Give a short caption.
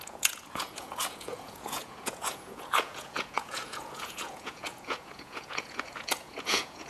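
Close-up chewing and crunching of crispy fried food, crinkle-cut fries and a fried chicken slider, with frequent sharp, irregular crunches and mouth clicks.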